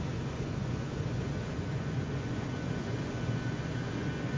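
Steady low rumble of a car driving, heard from inside the cabin: engine and tyres running on a snow-covered road.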